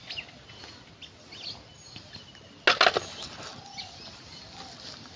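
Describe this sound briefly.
Small birds chirping faintly in the background.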